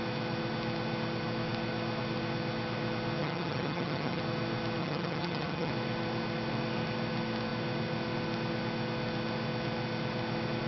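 Steady electrical hum of several held tones over a faint hiss.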